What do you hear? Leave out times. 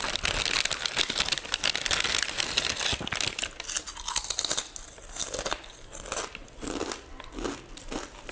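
Close-up crunching, biting and chewing of Balaji crisps, with plastic snack packets crinkling and tearing.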